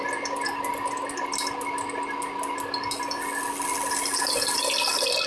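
Jackfruit curry bubbling and popping as it simmers in an open pressure cooker, growing louder in the last couple of seconds.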